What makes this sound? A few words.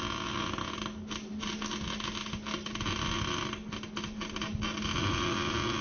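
arc welder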